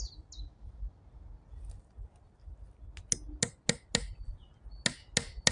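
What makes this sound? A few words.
wood striking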